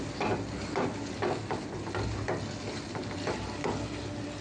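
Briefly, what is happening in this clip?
A wooden spatula stirs chunks of tomato and potato in a non-stick pan over a steady sizzle.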